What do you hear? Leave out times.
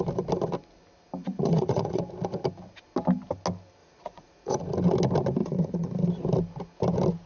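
Hand work on a computer case while fans are being screwed in.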